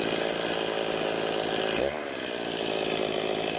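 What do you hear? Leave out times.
Two-stroke chainsaw cutting small tree trunks.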